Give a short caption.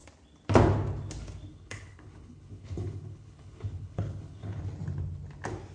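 Cardboard headphone box being handled and opened.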